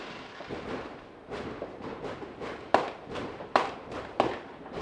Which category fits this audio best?
Soundscapes > Urban